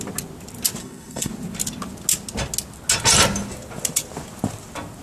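Metal hooks and buckles of yellow ratchet tie-down straps clicking and rattling as they are handled against a steel motorcycle wheel cradle, with a louder clatter about three seconds in.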